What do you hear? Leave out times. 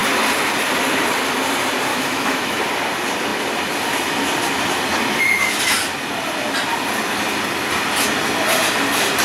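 Freight train of high-sided open goods wagons rolling past close by, with a steady rumble and rattle of wheels and wagon bodies.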